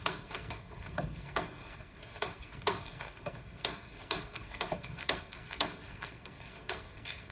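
Light, irregular clicks, about two a second, as a 2.5 mm hex driver is turned to drive a screw into an RC truck's chassis.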